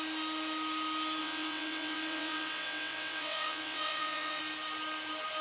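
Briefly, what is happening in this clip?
A few handling clicks and knocks.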